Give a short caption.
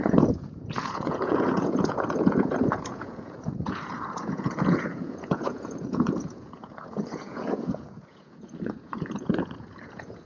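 Mountain bike tyres rolling and crunching over a snow-dusted dirt trail, with the bike chattering over bumps. The sound is uneven, with louder rough stretches.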